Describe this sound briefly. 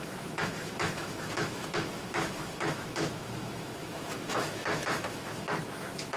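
Chalk tapping and scratching on a blackboard as words are written by hand.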